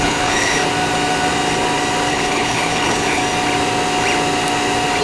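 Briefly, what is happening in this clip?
CR-8 3D printer fitted with a 2.5 W laser module running a laser-cutting job: a steady fan hum with a constant whine, with short stepper-motor tones coming and going as the laser head steps between cut spots.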